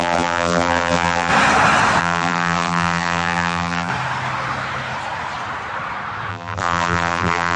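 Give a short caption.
Highway traffic going past close by: tyre and engine noise from a coach and cars.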